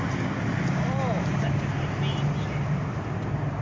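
A steady low hum, like a motor or traffic, with one short rising-and-falling high-pitched vocal call about a second in.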